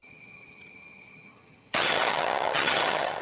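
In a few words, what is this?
pistol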